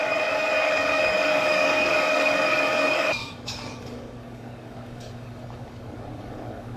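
Bench drill press running at speed, drilling a hole through a black disc: a loud steady whine with several pitches. It stops abruptly about three seconds in, leaving a much quieter steady low hum.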